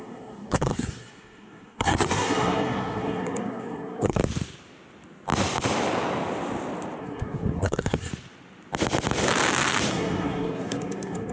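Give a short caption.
Consumer aerial fireworks firing in succession a few feet away.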